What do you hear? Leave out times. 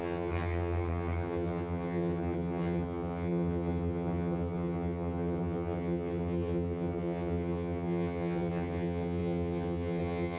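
Tanimachi Line subway car 22659, with Hitachi GTO-VVVF traction control, running through the tunnel.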